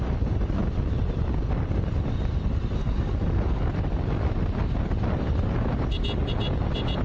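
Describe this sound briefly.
Motorcycle riding along a road, with steady wind noise rushing over the microphone and the bike's running noise underneath.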